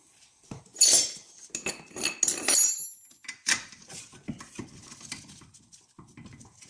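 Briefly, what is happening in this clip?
Sporadic metallic clinks, knocks and scrapes of a car's brake caliper and suspension parts being handled and fitted back onto the front wheel hub.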